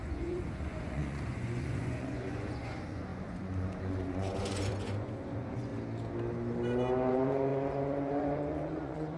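City street traffic: vehicle engines running, and one accelerating with a slowly rising pitch through the second half, loudest a little past the middle. A short hiss comes about halfway through.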